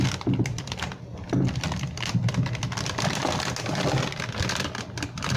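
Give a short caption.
Plastic packaging bags crinkling and rustling as parts are unwrapped and handled in a cardboard box, with irregular clicks and a few soft knocks.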